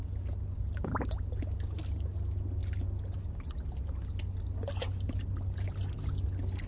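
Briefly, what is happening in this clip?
Water bubbling and gurgling at the edge of a lake: irregular small plops over a steady low rumble.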